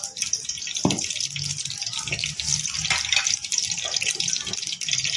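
Ghee heating in a pot, sizzling steadily with fine crackle, with a single knock about a second in.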